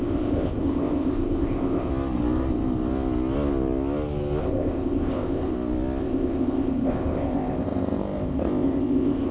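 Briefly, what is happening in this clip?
Yamaha WR250F dirt bike's single-cylinder four-stroke engine under way, its pitch rising and falling again and again as the throttle is worked.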